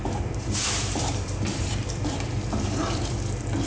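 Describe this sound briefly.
Thick masala simmering in a frying pan over a gas flame: a steady sizzling hiss over a low hum.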